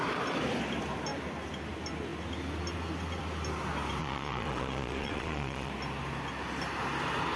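Road traffic: a steady low engine rumble, with a vehicle passing just under half a second in and another swelling near the end.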